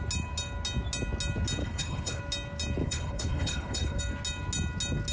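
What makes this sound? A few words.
crossing bell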